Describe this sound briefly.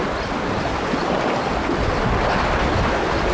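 Sea water washing against a rocky shore, a steady noisy wash.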